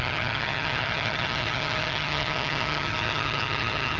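Al-Ghazi tractor's diesel engine running steadily, driving a tubewell pump through a PTO shaft, with a constant low hum and a few steady whining tones. Water gushes from the pump's outlet pipe and splashes into a concrete tank.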